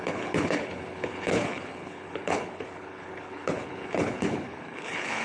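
Fireworks bursting overhead: about ten sharp bangs at irregular intervals, the loudest in the first two seconds. A steady background of noise runs between them and swells near the end.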